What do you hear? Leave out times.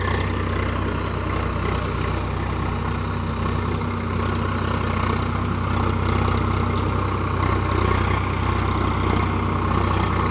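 Swaraj 744 XT tractor's three-cylinder diesel engine running steadily under load while pulling a cultivator through the soil.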